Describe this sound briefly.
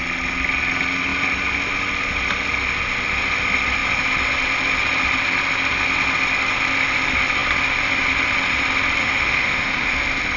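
Weight-shift microlight trike's engine and propeller running while the trike rolls over grass.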